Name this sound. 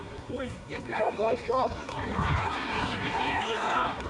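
shouting voices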